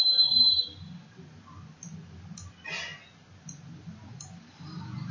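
Computer mouse clicking several times, sharp single clicks, over a faint low hum. A high steady tone, the loudest sound, stops about half a second in.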